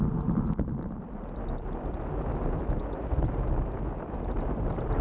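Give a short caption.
Wind rushing over the microphone of a bicycle-mounted camera while riding, with a steady low rumble of tyres rolling on asphalt.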